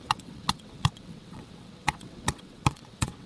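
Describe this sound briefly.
Stone pestle pounding garlic and ginger on a wooden board.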